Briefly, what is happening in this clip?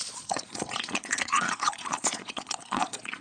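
Close-miked chewing of raw abalone.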